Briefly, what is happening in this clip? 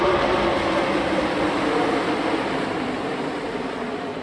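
A field of NASCAR race cars running together in a pack, their engines a loud, steady drone of many overlapping tones that slowly fades as the pack moves away.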